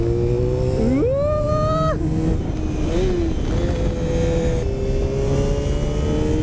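Honda VFR400's V4 engine, which has gear-driven cams, pulling under acceleration. Its pitch climbs steadily, with a quick higher rise and drop about one and a half seconds in and a gear change about four and a half seconds in, after which it climbs again.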